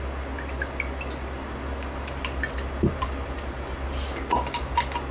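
Water dripping faintly while an HP 950-series printhead's ink chamber is flushed through with water, with a few sharper clicks of handling, the loudest about four seconds in.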